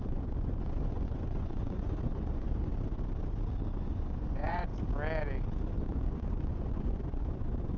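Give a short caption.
Harley-Davidson Sport Glide V-twin motorcycle cruising at highway speed, its engine largely buried under steady wind rush on the microphone.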